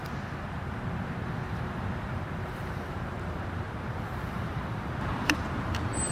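Steady low rumbling background noise with one sharp click about five seconds in. A steady high-pitched whine starts just before the end.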